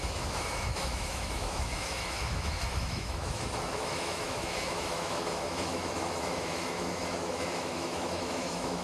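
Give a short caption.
Airbus A400M's four turboprop engines and eight-bladed propellers running on the ground: a loud, steady drone of several held tones over engine hiss.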